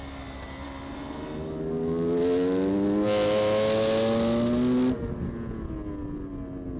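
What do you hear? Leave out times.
Racing superbike engine heard from onboard at race speed. The engine note sags.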